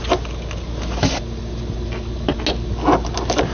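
A few light clicks and a brief rustle of hands working at the rear-window defroster wire connectors, over a steady low hum.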